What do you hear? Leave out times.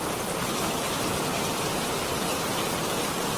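Heavy rain falling, a steady, even hiss that does not let up.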